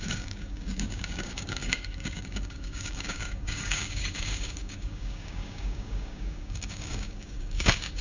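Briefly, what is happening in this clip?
Red plastic cap of a glass maple syrup bottle being fiddled with, opened and closed: irregular small clicks, scrapes and scratchy plastic-on-glass noises, with low handling bumps.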